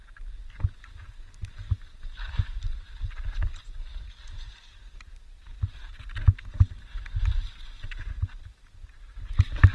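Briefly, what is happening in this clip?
Skis sliding and scraping over snow, the hiss swelling and fading turn by turn, over a steady low rumble of wind buffeting the helmet camera's microphone, with frequent sharp knocks from bumps.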